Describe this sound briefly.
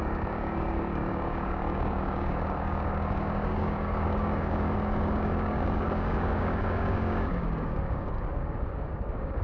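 Motorcycle engine running steadily while the bike is ridden, heard from the rider's seat.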